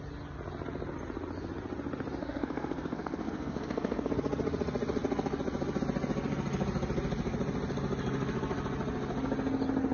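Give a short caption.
Trackless kiddie road train passing along the street.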